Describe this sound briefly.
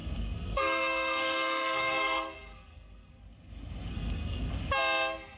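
EMD SD40 freight locomotive's air horn sounding the grade-crossing signal.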